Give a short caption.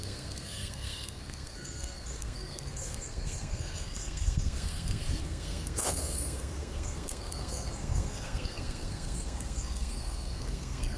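Small birds chirping and calling over a low steady rumble.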